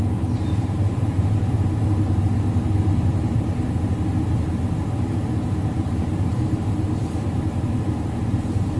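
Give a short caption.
A steady low mechanical hum that does not change, with a few faint ticks.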